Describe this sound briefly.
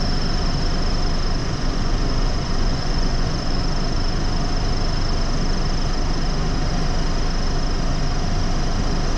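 Helicopter in flight heard from on board: a loud, unbroken rush of turbine and rotor noise with a steady high whine held above it.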